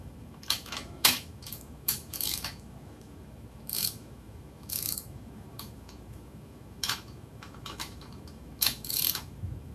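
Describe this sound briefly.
Socket wrench on a V8's rocker-arm adjusting nuts, setting hydraulic-lifter valve lash: scattered short metallic clicks and brief ratcheting bursts at uneven intervals, with quiet pauses between them.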